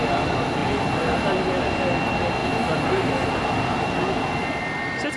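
Turbofan engines of a BAe 146-family four-engine jet air tanker as it rolls along the runway: a loud, steady jet rumble with a high whine held on one pitch. Near the end a second, slightly lower steady whine comes in.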